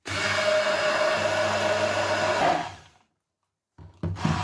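Braun 600 Watt turbo immersion blender running steadily in a narrow beaker, whipping oil, vinegar and mustard into a thick emulsified dressing. It runs for about three seconds, winds down and stops, then starts up again near the end.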